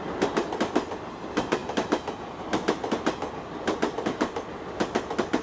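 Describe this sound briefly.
WDM-3A ALCO diesel-electric locomotive sounding its multi-tone horn.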